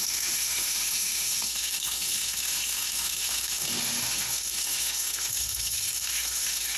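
Water gushing steadily from the inlet into the tub of a Whirlpool top-load washer as it fills at the start of a wash cycle, on a test run after repair.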